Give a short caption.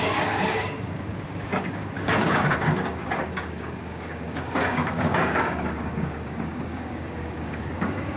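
Hyundai 210-7 crawler excavator's diesel engine running steadily.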